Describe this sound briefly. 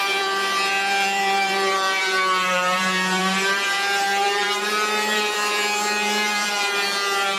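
Electric hand power planer running steadily with a high whine as it shaves a laminated wooden beam.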